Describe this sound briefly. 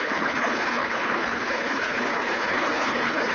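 Steady rush of a small waterfall and the stream running over rocks below it.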